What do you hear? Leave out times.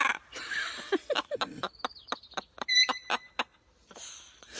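A woman and a pet scarlet macaw laughing, the macaw mimicking human laughter: choppy bursts of laughing.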